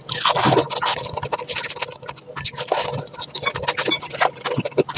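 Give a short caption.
Close-miked eating sounds: a person chewing and smacking food, a dense, continuous run of small clicks and crackles.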